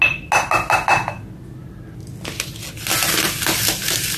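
A plastic measuring spoon tapping against a white ceramic ramekin: a quick run of about six light ringing clinks in the first second and a half. After a short pause, about three seconds in, an instant coffee sachet crinkles as it is handled and torn open.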